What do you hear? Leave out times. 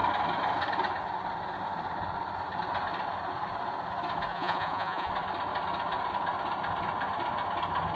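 Recorded diesel engine sound from a sound-fitted model diesel locomotive, played through its small speaker.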